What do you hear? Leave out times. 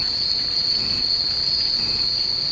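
Japanese fūrin wind chimes hanging in a tree tinkle now and then over a steady, loud cicada chorus.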